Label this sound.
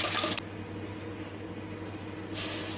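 whisk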